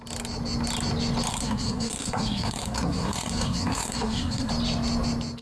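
Ratcheting socket wrench clicking in repeated strokes, about two a second, as the fuel tank's mounting bolts are tightened. A steady low hum runs underneath.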